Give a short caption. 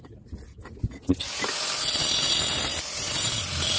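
Angle grinder with a diamond disc cutting through a masonry brick.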